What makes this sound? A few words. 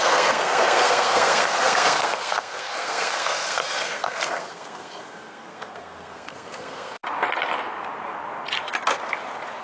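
skateboard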